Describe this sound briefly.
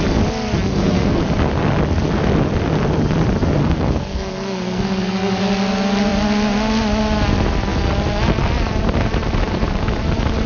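DJI Phantom 2 quadcopter's four motors and propellers buzzing loudly, heard from the camera on the drone itself, with wind rushing over the microphone. The pitch wavers as the motors change speed while it manoeuvres.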